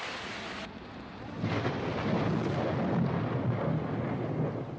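Muddy flash-flood torrent rushing in a mountain stream, a steady noisy rush of water. The sound dips briefly about a second in, then comes back louder with a heavy low rumble.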